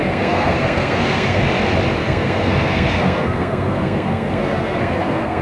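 Engine and propeller of a Grumman Ag-Cat biplane on floats, running steadily. The upper part of the sound is a little brighter for the first three seconds or so, then eases.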